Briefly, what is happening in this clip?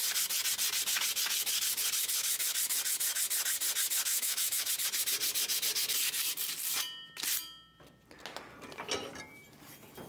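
Hand-sanding the flat of a steel cleaver blade, cut from a lawnmower blade and clamped in a bench vise, with sandpaper in rapid back-and-forth strokes.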